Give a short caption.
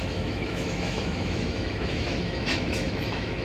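Passenger train running on steel rails, heard from aboard a coach: a heavy steady rumble with a steady wheel-flange squeal as the train rounds a curve.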